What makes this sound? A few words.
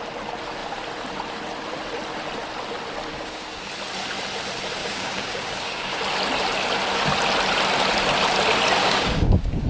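stream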